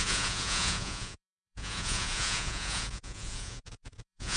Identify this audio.
Paper Rubbing and Flipping
Sheets of paper sliding on each other. A few sounds of flipping through sheets of paper as well. Recorded on H1N Zoom
paper, paper-flip, paper-rub, paper-rubbing, paper-slide, paper-sliding, turning-pages